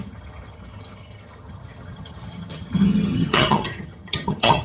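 Pots simmering faintly on a gas stove, then about three seconds in a man's short wordless voiced sound, followed by a few sharp clicks and smacks.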